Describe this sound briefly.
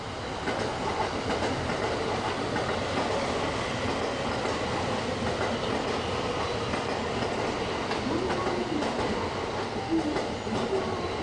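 JR West 225-series electric train pulling into the platform, its wheels clacking over rail joints and points.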